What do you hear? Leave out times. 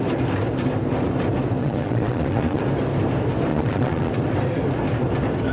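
Vintage electric tram running along its track, heard from on board: a steady low hum and rumble of the moving car, with a few sharp clicks from the wheels on the rails.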